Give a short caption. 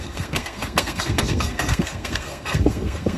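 Farrier's hoof rasp filing a horse's hoof, a run of repeated scraping strokes.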